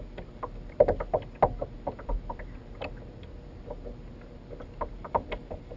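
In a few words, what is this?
kayak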